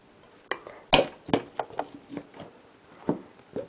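Metal teaspoon clinking against glass, the jar and a small glass bowl, as raw rice powder is scooped and tipped into the bowl: a string of about eight sharp, irregular taps.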